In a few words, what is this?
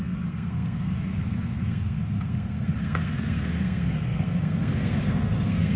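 traffic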